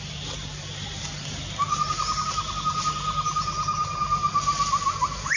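A bird calling: one long, rapidly pulsed trill on a single steady pitch, about three and a half seconds long, starting about one and a half seconds in and ending in a quick upward sweep, the loudest moment.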